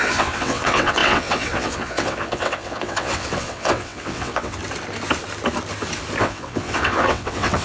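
Cloth wiping and rubbing the plastic casing of a bagged vacuum cleaner during cleaning: irregular rustles and scrapes, with a few sharp clicks and knocks of handling, the loudest about a second in.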